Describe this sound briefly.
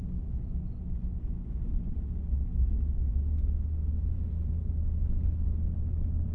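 Mercedes-Benz W126 sedan cruising on the highway, heard from inside the cabin.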